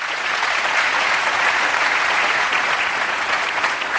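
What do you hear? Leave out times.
Large theatre audience applauding.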